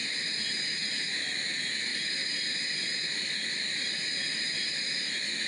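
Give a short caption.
Dense night chorus of crickets and other insects: several layers of steady high buzzing and trilling.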